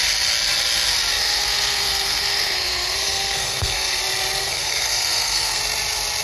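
Small electric drive motor and gearbox of a homemade radio-controlled model tractor whining steadily under load as it pulls a cultivator through sand, starting just after the beginning, its pitch wavering slightly. A single sharp click about halfway through.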